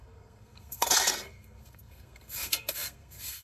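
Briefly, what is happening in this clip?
A metal spoon or ladle clinking and scraping against a metal cooking pot several times.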